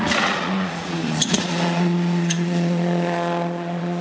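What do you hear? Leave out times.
A string of rally cars passing at speed, one after another, each engine revving hard through gear changes with the pitch climbing and dropping. Each pass breaks off abruptly and the next begins.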